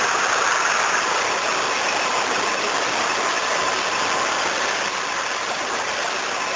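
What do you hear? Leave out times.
Emmeti MT582 can depalletizer and its can conveyor running: a steady, dense mechanical clatter and hiss.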